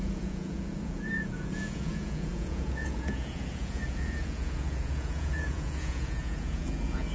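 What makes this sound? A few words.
vehicle interior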